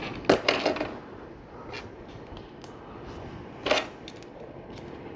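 Plastic LEGO Technic pieces being handled and pressed together: a few sharp clicks and rattles, with a cluster about half a second in and one louder click about three and a half seconds in.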